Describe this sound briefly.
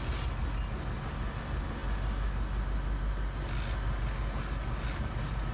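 Boat engine idling in neutral: a steady low rumble under a constant hiss.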